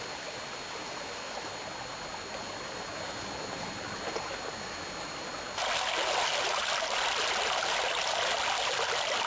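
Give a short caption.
A small rocky mountain stream running and splashing over stones in a little cascade, a steady rush of water.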